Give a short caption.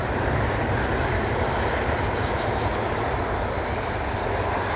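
A pair of delta-wing fighter jets taking off together at full power, a loud steady jet roar that swells again shortly before it stops.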